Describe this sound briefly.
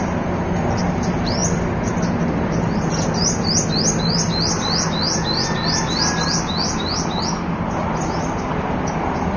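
Small birds chirping in high, quick notes.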